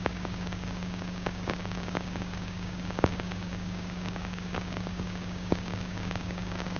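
Surface noise of a 1934 sound film's soundtrack: a steady hiss with a low hum under it and scattered clicks and pops.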